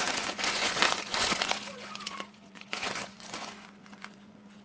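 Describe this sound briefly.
Crinkling and tearing of a packet of dry rice vermicelli as it is opened and the brittle noodle block is handled. The crackling stops and starts, goes on in a long stretch.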